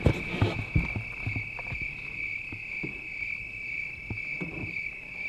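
Crickets trilling steadily and faintly, with a few faint knocks.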